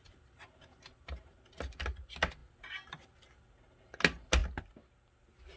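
Light clicks and knocks of 3D-printed plastic parts being handled and fitted together: the lamp board of a replica Enigma machine being set into place. Two sharper knocks, about two-thirds of the way through, are the loudest.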